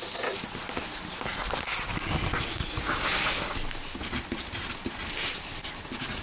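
Pencil scratching on paper as figures are written in, among clicks and knocks of a plastic protractor and the paper being handled.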